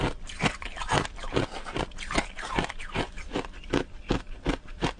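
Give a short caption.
Close-miked crunching and chewing of hard frozen ice sticks coated in green powder: a dense, continuous run of sharp cracks and crackles as the ice breaks between the teeth.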